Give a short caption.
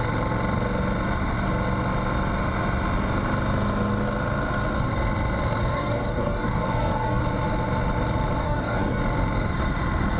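Motorcycle engine running steadily at low, even revs, its pitch shifting slightly now and then with the throttle.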